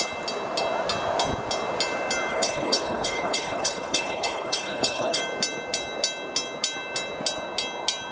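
Miniature railroad crossing signal bell ringing in rapid, even strikes, about three to four a second, warning of the train at the crossing. Under it, the miniature train's rolling noise on the track.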